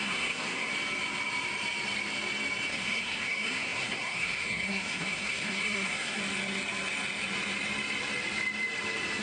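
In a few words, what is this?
band saw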